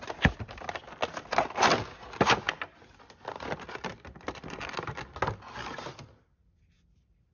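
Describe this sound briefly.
A boxed vinyl toy figure being handled and unpacked.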